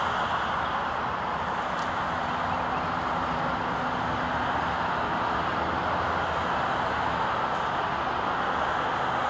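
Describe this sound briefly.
Vehicles of a procession passing steadily along the road.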